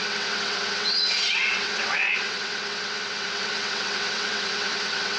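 Racket-tailed treepie calling once, about a second in: a high note that slides down, followed by a shorter, lower note. A steady hum runs underneath.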